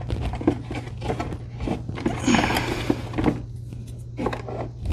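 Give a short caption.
Hard plastic parts being handled: the removed ATV tail light and its plastic mount turned over in the hands, giving scattered light clicks, knocks and rubbing.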